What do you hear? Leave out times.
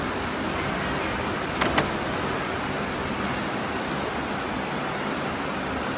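Steady noise of factory machinery.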